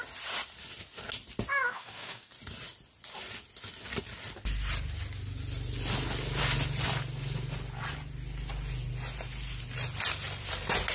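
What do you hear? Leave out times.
Scattered clicks and rustling.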